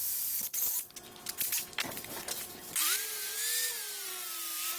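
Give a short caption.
A DeWalt 20V cordless drill boring a hole through a flat steel bar clamped in a vise, the bit cutting in long stretches with short pauses between.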